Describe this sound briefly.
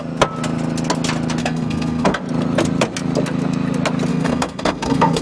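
Hydraulic rescue tool power unit running steadily while a rescue ram rolls a car's dashboard forward, the metal creaking and popping.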